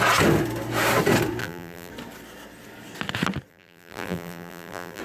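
Clatter and handling noise of things being moved around inside a refrigerator, on its wire shelf, then a few sharp knocks about three seconds in. The sound cuts out completely for a moment just before four seconds.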